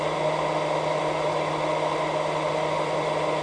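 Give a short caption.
A steady machine hum holding several fixed tones, unchanging in pitch and level throughout, with a few faint ticks.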